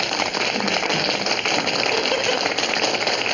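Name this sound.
applause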